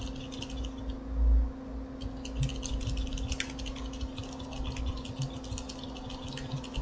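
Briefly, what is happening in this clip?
Continuous typing on a foam-dampened 60% mechanical keyboard (Tofu60 case, FR4 plate) fitted with lubed 'Silent Chickies' silent tactile switches (Boba U4 stems and tops on Cherry MX Blue housings) and POM keycaps, with a few brief pauses. A steady low hum runs underneath.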